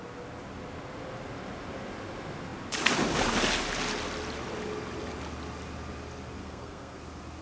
Soundscapes > Urban
AMBSea-Summer Sunrise Swim in Condo Pool, splashing, AC hum QCF Gulf Shores Alabama Zoom H3VR
Early morning solo swim in pool in condo beach house complex courtyard - AC Hum, birdsong (Geolocation note: Map doesn't show complex on map, newer construction)
AC-Hum, condo, pool, summer, swimming